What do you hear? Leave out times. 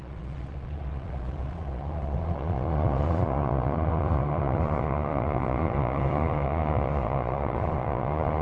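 Twin-engine Boeing 737 jet airliner on its takeoff roll at takeoff thrust.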